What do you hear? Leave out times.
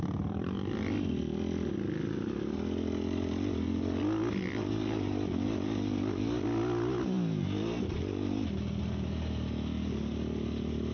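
Sport quad's 450 single-cylinder four-stroke engine running close by, held mostly steady with a few revs rising and falling.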